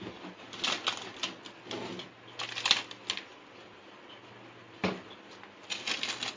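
Rapid, irregular clicks and taps of a spoon and spice containers being handled while spice powder is measured out. They come in two spells: from about a second in to past three seconds, then again from about five seconds on.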